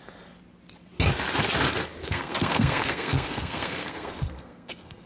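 Crumpled paper packing in a foam-lined cardboard shipping box rustling and crinkling as a hand digs through it. It starts suddenly about a second in and lasts about three seconds, with a few light taps near the end.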